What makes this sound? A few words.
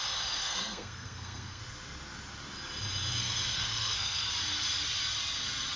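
drill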